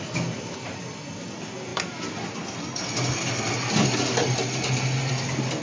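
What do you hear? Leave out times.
A few sharp metal clinks, like a spoon against a steel bowl.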